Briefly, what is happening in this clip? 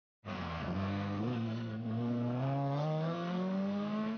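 Rally car engines revving hard, the pitch climbing and dropping again and again through gear changes and lifts. The sound is broken by three brief gaps of total silence.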